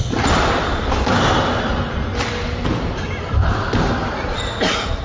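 Squash rally: the ball being struck by rackets and hitting the court walls, about five sharp knocks roughly a second apart, each ringing briefly in the hall.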